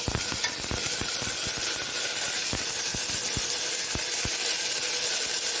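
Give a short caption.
Ginger-garlic paste frying in hot oil in a pressure cooker.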